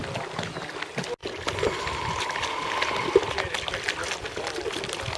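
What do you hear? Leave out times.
Double-bladed kayak paddles dipping into lake water, with irregular small splashes and drips off the blades and water lapping at the hulls of sit-on-top kayaks.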